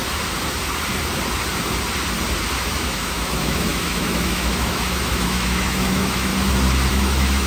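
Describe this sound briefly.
WashTec SoftCare² Pro rollover car wash in its shampoo wash stage: a steady hiss and splash of water spraying onto the car.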